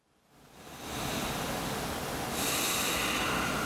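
Slow breathing close to the microphone after a brief dropout to silence at the start. The breath grows louder and airier about two and a half seconds in.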